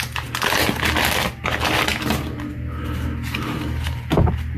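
The wrapper of a 1988 Fleer baseball card pack being torn open and crinkled by hand. The crackling is loudest in the first second or so and dies down after about two and a half seconds. There is one short sharp tap near the end.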